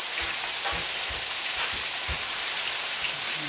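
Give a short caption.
Meatballs frying in a pan: a steady sizzle, with a few faint clicks and knocks.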